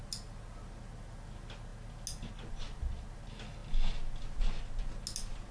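Computer mouse clicking a handful of times, single sharp clicks with a quick double click near the end. Dull low thumps in the second half, the loudest sounds here.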